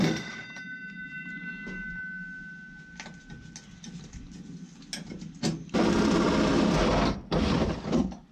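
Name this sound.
power tool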